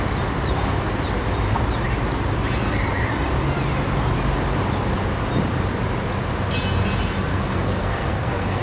Paper Dome, Taomi, Nantou County - Birds singing
Birds singing, Bell hit, A small village in the evening
Zoom H2n MS+XY